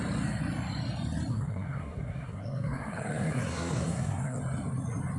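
Wind buffeting a phone's microphone: a steady, fluttering low rumble with no other clear sound.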